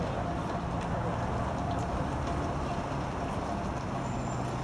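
Outdoor traffic noise on a wet town street: a steady hiss with a low engine hum through most of it, and scattered small clicks.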